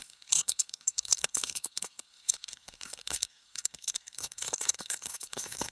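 A quick, irregular run of light, sharp clicks and ticks from small hard things being handled, with a short lull about three seconds in.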